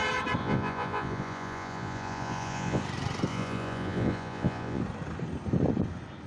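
A vehicle horn toots once, about a second long, near the start, over steady road traffic noise.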